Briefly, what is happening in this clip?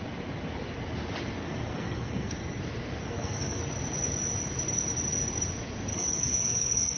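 ITX-Saemaeul electric multiple unit rolling into the station with a low rumble of wheels on rail.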